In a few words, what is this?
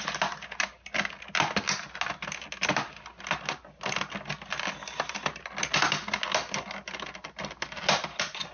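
plastic case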